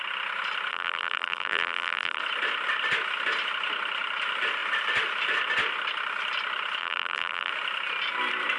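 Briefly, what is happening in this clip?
Motor or engine running steadily with a rattly, ticking texture.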